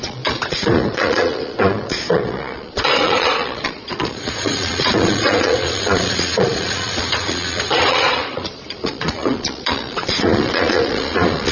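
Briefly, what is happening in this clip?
Metallic clanking and clattering of tinplate drum lids being handled and fed through an automatic handle clip welding machine, with frequent sharp knocks of metal on metal.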